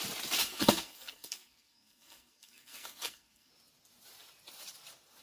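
A mango tree's leafy branches rustle as a thrown object strikes the canopy, with two thuds in the first second as mangoes drop. The rest is faint scattered rustling in the grass as the fruit is picked up.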